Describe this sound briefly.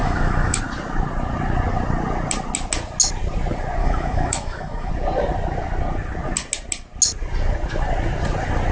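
Computer mouse clicking now and then, single clicks and quick runs of two or three, over a steady low hum.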